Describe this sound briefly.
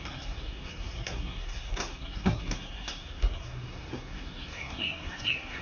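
Small birds chirping in quick, repeated calls over a steady low rumble of distant traffic, with a couple of sharp knocks.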